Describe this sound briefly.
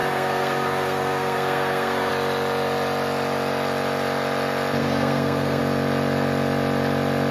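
A MultiPro DCC-075/10 OW 3/4 HP electric piston air compressor running steadily with a constant motor-and-pump hum as it fills its tank.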